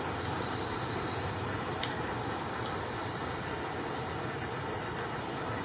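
Steady high-pitched drone of an insect chorus with an even hiss beneath it, and one faint click about one and a half seconds in.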